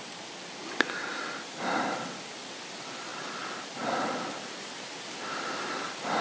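A person breathing heavily close to the microphone, about one breath every two seconds, over a steady hiss, with a sharp click about a second in and another near the end.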